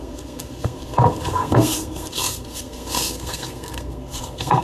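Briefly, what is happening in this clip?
Gloved hands rubbing spice seasoning into raw fish fillets on a ceramic plate.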